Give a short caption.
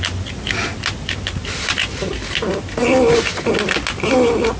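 Quick, irregular clicks and scratches from a grey squirrel scurrying over cardboard and a paper bag on carpet.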